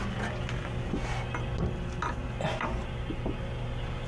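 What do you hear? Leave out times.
Combination wrench clinking and scraping against the metal hose fitting on a truck's air dryer as the fitting is loosened. Scattered light metallic clicks.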